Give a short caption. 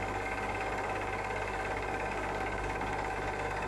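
Steady whirring hum of a cine film projector running, with several constant tones and no change in pitch or level.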